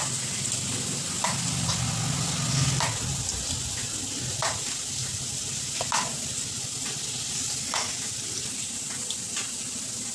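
A spoon clinking sharply against a steel bowl and plate about six times, a second or two apart, as curd is poured and green chutney spooned onto the dish, over a steady hiss.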